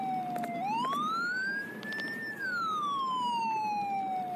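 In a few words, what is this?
ambulance siren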